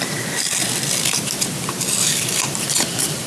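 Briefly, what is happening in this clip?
Scissors cutting a circle out of coloured construction paper: faint, irregular short snips with soft paper rustles.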